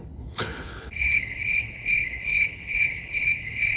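High-pitched insect chirping, pulsing about two to three times a second, starting about a second in.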